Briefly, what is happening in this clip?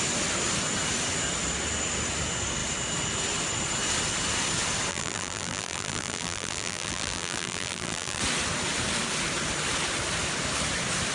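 Steady jet engine roar with a constant high whine, from aircraft on a flooded airport apron, over the rush of floodwater against a vehicle moving through it.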